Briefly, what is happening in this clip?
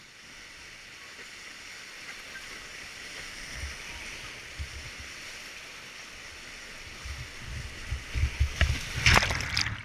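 Whitewater rapids rushing steadily around a packraft.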